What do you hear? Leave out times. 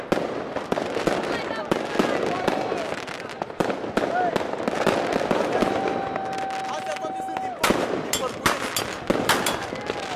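Fireworks going off in a dense run of sharp bangs and crackles.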